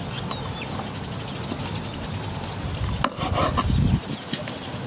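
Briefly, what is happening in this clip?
Heavy steel cleaver chopping frog meat on a wooden cutting board: about six sharp single strikes, irregularly spaced.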